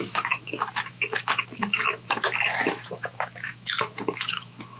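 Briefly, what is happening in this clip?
Close-miked eating: bites into fried Chinese takeout and chewing, with many irregular crunches and wet mouth clicks over a faint steady low hum.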